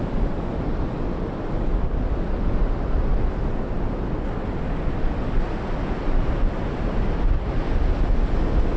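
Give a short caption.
Atlantic surf breaking and washing up a sandy beach: a continuous rush of waves that swells and eases.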